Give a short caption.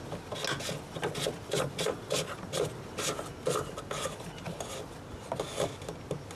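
Plastic coolant expansion tank cap being screwed on and tightened by hand.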